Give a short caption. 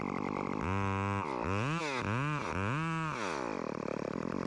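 Gasoline chainsaw revved in quick bursts.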